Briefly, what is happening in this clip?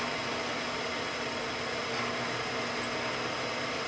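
Bench drill press running steadily with its electric motor humming, as the bit is lowered onto a chrome motorcycle muffler shell to drill a rivet hole.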